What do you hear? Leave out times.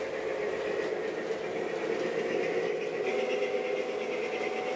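G-scale model train with a diesel locomotive running along its track: a steady mechanical whir of motors, gears and wheels on the rails.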